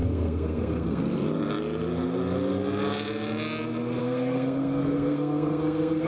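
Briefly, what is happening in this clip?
Motorcycle engine under the rider, accelerating with its pitch climbing and dropping back at each gear change.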